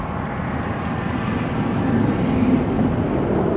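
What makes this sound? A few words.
vehicle engine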